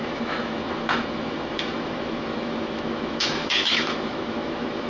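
A few soft scuffs and rustles of a person's body, clothes and shoes against a tiled floor as he kicks up into a headstand, with a small cluster of them about three and a half seconds in, over a steady background hum.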